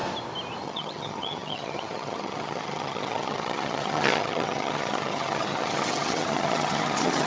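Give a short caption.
Mercedes-Benz GLC 300d's four-cylinder diesel engine running under off-road driving.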